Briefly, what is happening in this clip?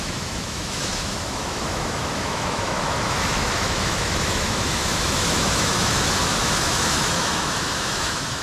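Stormy sea surf.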